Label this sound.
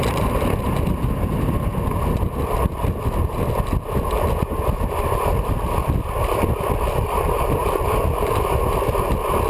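wind noise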